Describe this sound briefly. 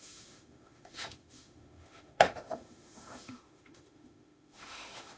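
Pages of a paper coloring book being turned one after another: soft swishes and rustles of paper, with a few sharp taps.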